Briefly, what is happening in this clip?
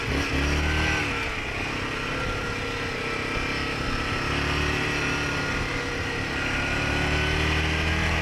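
Four-wheeler (ATV) engine running on the move, its pitch rising and falling with changes of speed.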